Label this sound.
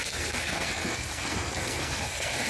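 wind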